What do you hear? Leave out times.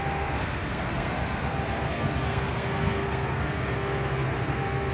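Steady low rumble of vehicle noise with a faint steady hum on top, with no distinct events.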